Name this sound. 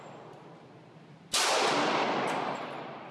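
pistol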